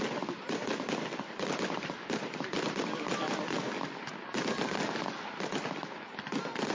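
Aerial fireworks bursting in a dense, continuous run of sharp pops and bangs, many each second.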